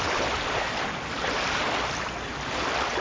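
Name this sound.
lake waves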